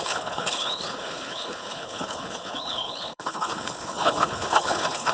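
Mules dragging timber boards lashed to their pack saddles down a dirt mountain trail, over a steady rustling noise. Small birds give a few short rising chirps in the first three seconds. From about four seconds in, a run of knocks and scrapes from hooves and dragged wood on the ground.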